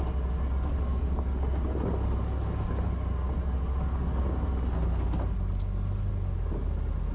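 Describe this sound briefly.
Jeep Wrangler engine and exhaust running low and steady as it crawls along the trail, the pitch of the rumble shifting a couple of times.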